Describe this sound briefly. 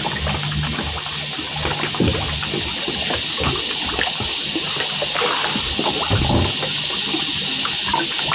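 Water trickling and splashing, with many small scattered clicks and knocks.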